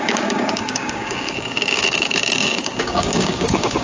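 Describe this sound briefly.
Hand tire-changing tools working a scooter tire's bead over the rim.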